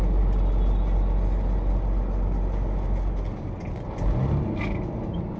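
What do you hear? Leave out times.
Peterbilt 379 truck under way on the highway.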